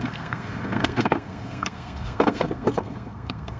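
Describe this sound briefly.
Scattered light clicks and metallic clinks as a paint-spattered field easel and palette are handled and the palette is set down on the easel's frame.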